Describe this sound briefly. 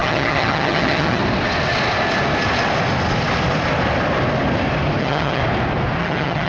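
Airbus A330 twin jet engines at takeoff thrust through the takeoff roll, liftoff and climb-out. Early on a high whine sits over the steady engine noise.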